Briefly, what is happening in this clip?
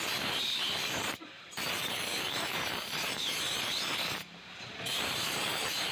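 Steel knife blank, cut from an old band saw blade, ground against a belt-driven grinding wheel: a harsh, high grinding hiss. It breaks off sharply and resumes several times.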